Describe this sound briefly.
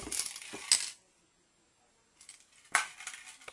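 Metal spray paint cans clinking and knocking against each other as they are handled and moved around, in several separate bursts with short pauses between.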